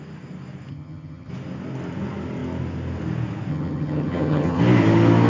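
A motor vehicle's engine drawing near, growing steadily louder and loudest near the end.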